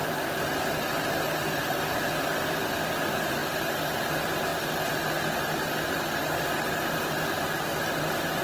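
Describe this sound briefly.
Planet X Jobsworth X2 canister gas stove's burner running with a steady hiss as it heats water in its pot toward the boil.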